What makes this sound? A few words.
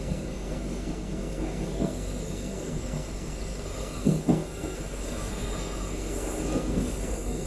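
train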